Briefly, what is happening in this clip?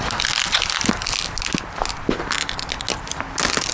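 Footsteps of leather hiking boots crunching through a thin layer of crusty snow, a crackling crunch with each step, several steps in a row.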